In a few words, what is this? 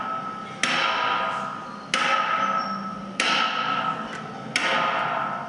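impacts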